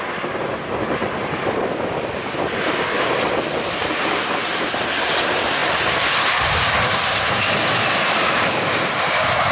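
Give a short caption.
Southwest Airlines Boeing 737 landing.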